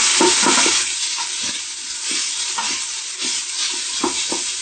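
Chopped onion sizzling in hot avocado oil in an Instant Pot's stainless steel inner pot on the sauté setting, with a wooden spatula scraping and tapping as it is stirred. The sizzle is loudest at first and eases a little after about a second.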